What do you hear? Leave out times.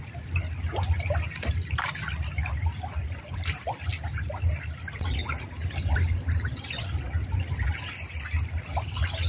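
Shallow stream water trickling and lapping, with many small splashes and drips over a steady low rumble.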